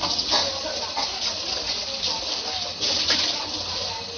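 Kitchen tap running steadily, the stream splashing over a raw whole chicken being rinsed by hand and into a plastic basin held under it.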